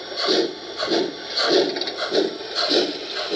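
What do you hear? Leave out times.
Recorded steam sounds from the ESU LokSound 5L DCC sound decoders, played through the speakers in an LGB 2015D garden-scale model locomotive and its tender: a held steam whistle that dips in pitch.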